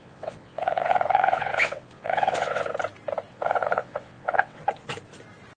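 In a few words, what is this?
weasel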